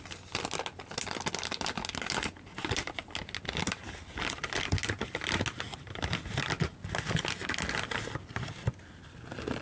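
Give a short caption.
Crinkling of a cardamom spice packet's wrapping as fingers squeeze and rub it, in dense crackly stretches with short pauses.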